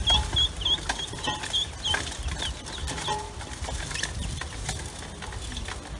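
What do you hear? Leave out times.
Chicks and ducklings peeping in runs of short, high calls while they peck feed in a metal basin, with scattered sharp clicks and some low thuds.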